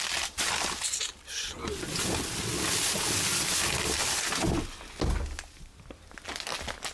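Hands rummaging through rubbish in a bin: plastic bags and packaging rustling and knocking, with one loud thump about five seconds in.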